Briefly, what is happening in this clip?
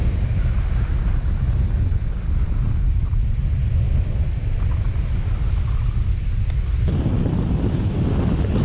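Wind buffeting the microphone.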